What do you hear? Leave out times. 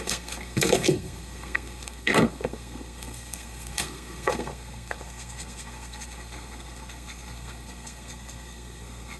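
A pen scratching faintly across paper as someone draws.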